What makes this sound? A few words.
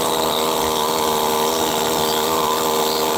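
wire brush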